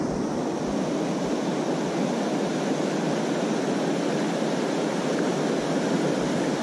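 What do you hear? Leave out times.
Steady, loud rush of fast river current flowing around a wading angler.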